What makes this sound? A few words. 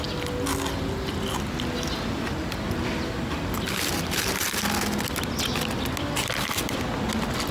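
paper bag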